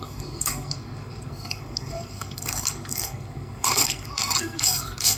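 Plastic spoon and fork scraping and tapping in an aluminium foil takeaway tray as food is broken up and scooped. There is a single click about half a second in, then short clicks and scrapes that come thicker from about two and a half seconds in.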